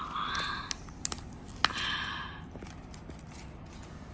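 Paper wrapping being handled and picked at by fingers: crinkling clicks and two longer rustles about a second apart.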